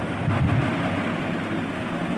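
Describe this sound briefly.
Steady whirring room noise from a ceiling fan.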